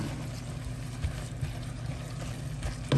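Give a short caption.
Beef liver stew sizzling gently in a nonstick frying pan on low heat while a wooden spoon stirs it. A few sharp knocks of the spoon against the pan ring out.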